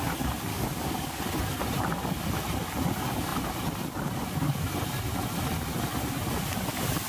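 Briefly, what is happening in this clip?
Wind rushing over the microphone while riding on the road, a steady low buffeting rumble with no let-up.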